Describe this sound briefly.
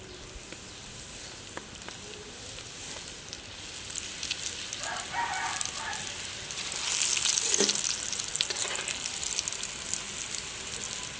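Wontons deep-frying in hot oil: a steady sizzle of bubbling oil.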